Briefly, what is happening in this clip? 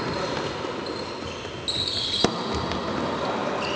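Volleyball being struck during a rally on an indoor court: a few sharp smacks of the ball.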